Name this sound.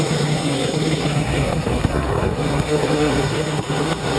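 drone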